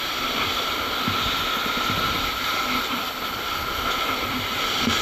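Skis hissing and scraping steadily over snow on a downhill run, with two sharp knocks near the end.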